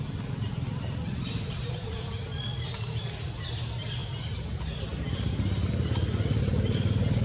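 A motor vehicle's engine runs steadily, growing louder over the last couple of seconds, while birds chirp in short high calls.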